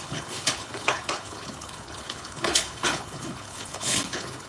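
Pan of whole snapper, okra and peppers simmering: faint, irregular pops and crackles over a low hiss.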